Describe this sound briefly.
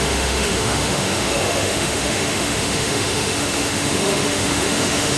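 3D-printer filament extrusion line running: a steady machine hum and hiss with a faint constant tone underneath.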